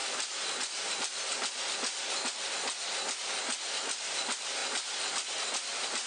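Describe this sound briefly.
Forging hammer striking steel carving-tool blanks in a fast, regular rhythm of blows.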